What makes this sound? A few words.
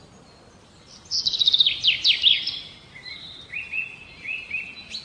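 bird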